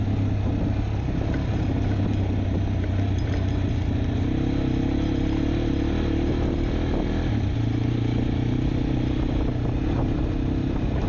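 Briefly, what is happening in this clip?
Motorcycle engine running as the bike is ridden over a gravel dirt road. The engine note changes with the throttle, over a steady rough noise of tyres on gravel and wind.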